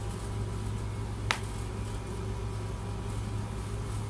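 Steady low hum and room noise, with one sharp click about one and a half seconds in.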